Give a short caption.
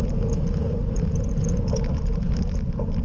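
Cyclocross bike riding over rough ground: a loud, steady rumble of tyres and wind on the microphone, with scattered clicks and rattles.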